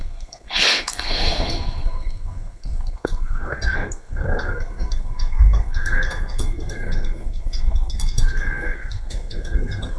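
Many small clicks of a computer mouse button in quick runs, as brush strokes are made.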